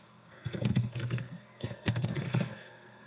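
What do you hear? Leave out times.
Typing on a computer keyboard.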